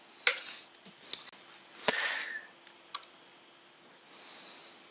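A few faint computer mouse clicks, spaced about a second apart.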